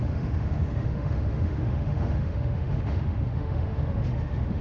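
Pakistan Railways passenger coaches rolling past as a departing train pulls out: a steady low rumble of wheels on the rails with a few faint clicks.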